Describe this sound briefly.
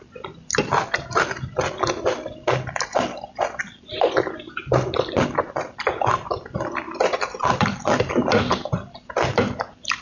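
Close-up eating sounds: chewing with many small mouth clicks on a mouthful of spicy instant noodles.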